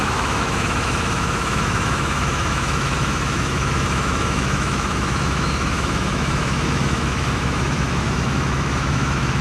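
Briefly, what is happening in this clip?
Heavy haulage truck diesel engines running steadily, a low even engine note with no revving.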